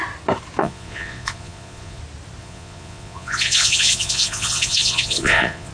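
Water poured from a plastic jerrycan in a thin stream over hands and a bowl, splashing onto an earthen floor, starting a little past halfway through and stopping shortly before the end. Before it, a couple of short knocks while raw chicken is handled in a metal bowl.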